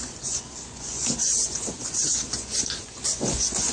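French bulldog puppy tussling with a stuffed plush toy: irregular scratchy rubbing of paws and fabric on carpet, louder from about a second in, with a few dull knocks.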